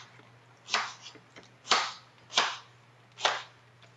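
Kitchen knife cutting ginger on a cutting board: five sharp chops, roughly one a second.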